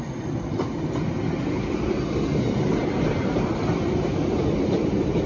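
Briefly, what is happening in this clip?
Transport for Wales passenger train running past along the platform, its wheels rumbling on the rails and clicking over rail joints.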